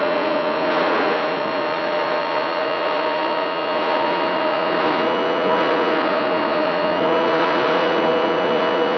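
Radio-controlled model Spitfire's motor and propeller whining steadily in flight, heard from on board over a steady hiss, its pitch shifting slightly a few times.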